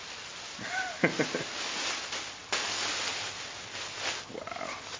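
Plastic wrapping crinkling and rustling as it is handled and pulled off a packaged part by hand, with a sharper burst of crinkling about two and a half seconds in.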